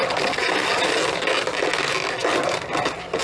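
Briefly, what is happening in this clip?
Inflated latex twisting balloons rubbing and scraping against each other as they are handled and wrapped, a dense run of rapid scratchy rubs.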